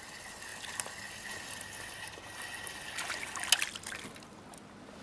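A hooked fish splashing and thrashing at the water's surface close beside the kayak, with light trickling of water; the splashes bunch together and are loudest about three and a half seconds in.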